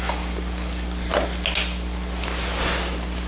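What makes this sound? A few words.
motorcycle chain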